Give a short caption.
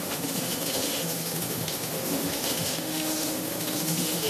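Steady rush of running water in a kitchen.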